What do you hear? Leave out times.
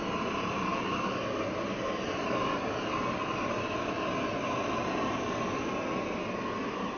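Hand-held MAP gas torch burning with a steady hissing roar as it is swept over freshly poured epoxy resin to pop the air bubbles.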